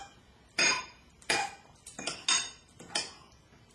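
Table knife slicing soft canned peach pieces in a ceramic bowl, the blade clinking against the bowl's bottom: about six sharp clinks at a fairly even pace.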